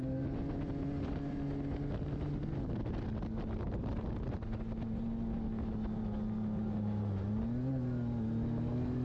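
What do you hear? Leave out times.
Side-by-side (UTV) engine running under load at fairly constant high revs.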